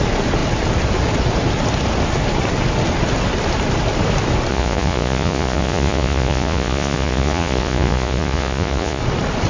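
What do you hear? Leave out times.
Steady rain sound: a continuous even hiss with a low rumble underneath, unchanging throughout.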